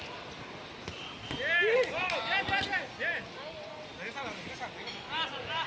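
Players shouting and calling out during a pickup beach soccer game, with the loudest call about two seconds in and more calls near the end, over a steady outdoor background, with a couple of dull thuds among the calls.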